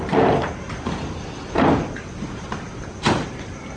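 Three sharp knocks about a second and a half apart: cardboard boxes of firecrackers being handled and set down among others on a cot.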